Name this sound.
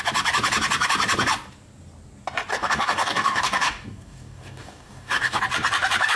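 file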